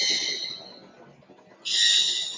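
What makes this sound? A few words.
bird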